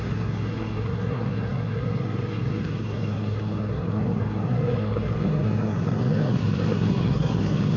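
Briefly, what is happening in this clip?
An engine running steadily at a constant pitch.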